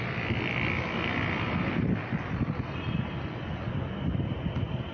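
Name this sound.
ambient noise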